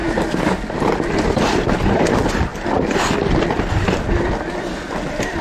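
Mountain bike riding down a rough, rocky enduro trail: tyres on loose stones, with a dense run of irregular knocks and rattles from the bike.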